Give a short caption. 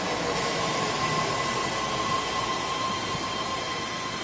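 Nine-car BART train pulling into an underground station: a steady whine builds as it approaches and the cars rush past.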